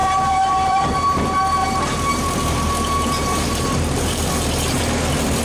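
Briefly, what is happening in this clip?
Narrow-gauge diesel locomotive running steadily as it hauls the train, with the carriage rumbling along the track.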